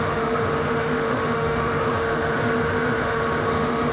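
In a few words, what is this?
lathe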